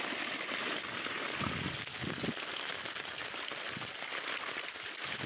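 Heavy rain falling on muddy floodwater running across the ground, a steady hiss, with a few dull low thumps.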